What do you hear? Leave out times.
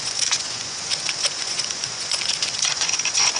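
Underwater sound on the sea floor: irregular sharp clicks and crackles over a steady low hum.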